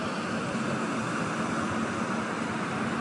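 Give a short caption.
City street traffic, with cars and motorcycles running through an intersection.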